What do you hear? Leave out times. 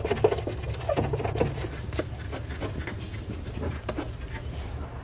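Thermoplastic truck bed mat being pulled back and handled, rubbing and scuffing against the aluminum truck bed floor, with a hand rubbing and pressing on the floor.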